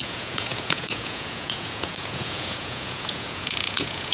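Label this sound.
loom bands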